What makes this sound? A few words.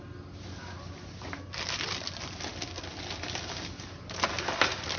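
plastic packaging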